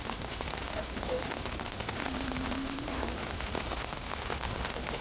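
Steady rain falling, with many separate drops striking close to the microphone.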